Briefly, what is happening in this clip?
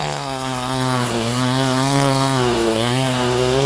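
Two-stroke chainsaw cutting through dead plum wood, its engine pitch sagging under load and revving back up again and again.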